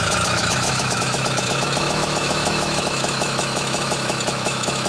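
IZh Planeta motorcycle's single-cylinder two-stroke engine idling evenly just after a cold start in frost, still running on the choke.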